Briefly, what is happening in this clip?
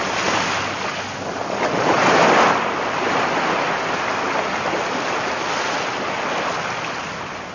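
Ocean waves washing in: a steady rushing with swells that rise and fall.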